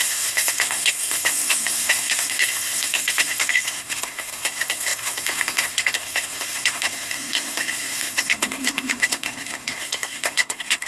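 Wooden spatula tapping and scraping against a nonstick skillet in quick, irregular clicks while breaking up and turning ground beef browning with onions, over a faint sizzle.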